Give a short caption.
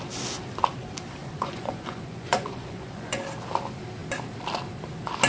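Metal fork clicking and scraping against a dry skillet as it presses a dried guajillo chile down to toast it.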